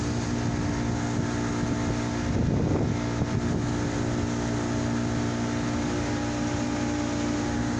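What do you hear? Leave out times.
Pontoon boat's engine running steadily under way, a constant drone.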